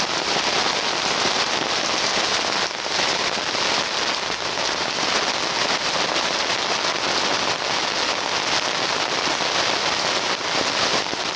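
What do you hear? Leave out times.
Heavy rain falling steadily, a dense hiss of drops hitting the tarp and tent fly overhead and the gravel campsite.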